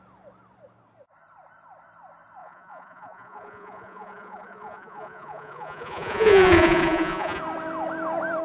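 Emergency vehicle siren in a fast yelp: a rising-and-falling wail repeating about two to three times a second, faint at first and growing louder. About six seconds in comes a loud rush with a falling tone, and a second loud burst follows just before the end.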